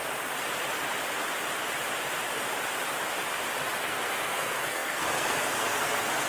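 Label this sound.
waterfall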